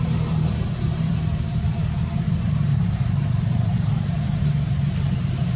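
A steady low rumble like a motor running at idle, with a steady high-pitched hiss above it.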